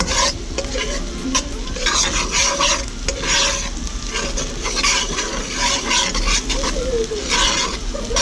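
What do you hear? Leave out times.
Metal ladle stirring and scraping chopped ingredients around a wok while they sizzle in hot oil. The scrapes come in frequent, irregular strokes over the steady sizzle.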